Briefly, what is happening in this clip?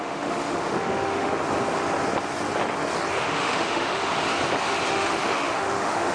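Speedboat's large outboard motor running steadily at speed, with the rush of water and wind on the microphone.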